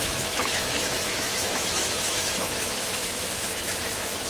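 Malabar spinach and salted hilsa simmering in the liquid the greens have released, a steady bubbling sizzle in the pan, with a light knock or two in the first second.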